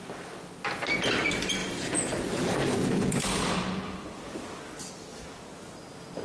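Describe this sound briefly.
An old elevator's barred metal car gate and doors being slid and pushed open and shut: a run of sharp clacks and clanks with stretches of rattling in between.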